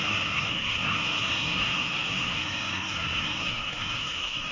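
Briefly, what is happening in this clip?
Quad (ATV) engine revving hard while stuck in a deep mud pit, its pitch rising and falling over a loud hiss.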